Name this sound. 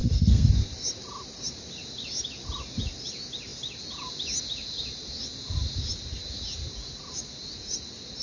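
baby birds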